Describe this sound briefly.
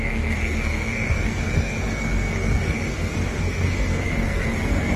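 Steady mechanical hum with a high whine that wavers slightly in pitch.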